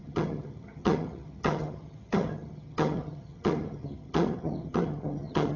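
Steady hammering, about three blows every two seconds, each blow ringing briefly.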